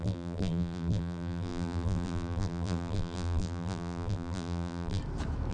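Football being juggled with the feet and legs: a string of sharp taps of boot and leg on the ball, irregular, about two a second.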